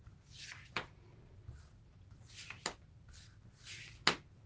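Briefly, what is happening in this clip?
Tarot cards handled on a cloth-covered table.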